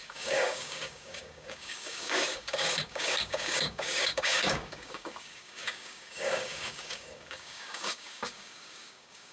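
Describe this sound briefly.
Thick natural-fibre rope being sliced through by a knife edge in a cutting-test rig: rapid rasping strokes as the blade saws into the fibres, each group ending in a louder crack as a slice comes off.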